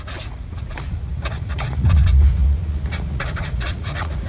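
Pen writing on paper: a run of short, faint scratching strokes. A low thump comes about two seconds in.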